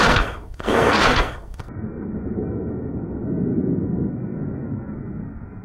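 A person blowing hard across the top of a sheet of paper twice, each breath a loud rush of air lasting about a second. It is followed by a quieter, low, muffled rushing sound as the blow is replayed in slow motion.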